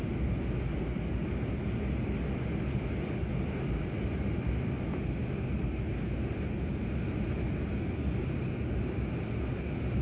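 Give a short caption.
Cabin noise of a KLM Cityhopper Embraer regional jet at takeoff thrust: the turbofan engines run with a steady rushing noise and a high whine as the plane goes from its takeoff roll on the runway into the climb.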